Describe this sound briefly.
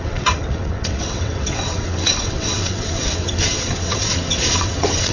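Steel spoon stirring and scraping dry-roasting coriander seeds, peanuts and grated coconut around a stainless steel pan, with many small clicks.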